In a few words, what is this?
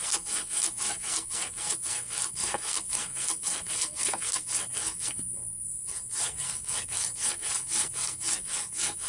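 handsaw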